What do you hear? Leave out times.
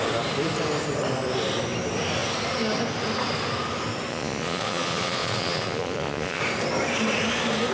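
Several electric radio-controlled touring cars racing, their motors whining up and down in pitch, overlapping, as they accelerate and brake around the track, with the echo of a sports hall.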